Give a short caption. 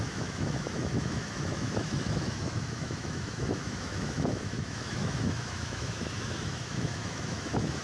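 Motor scooter engine running at riding speed, with wind buffeting the microphone.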